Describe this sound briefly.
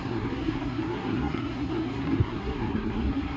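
Steady low background rumble during a pause in speech, with a few faint clicks.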